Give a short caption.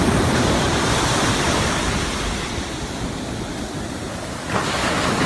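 Ocean surf breaking and washing up a sandy beach. The wash rises and falls with each set of waves.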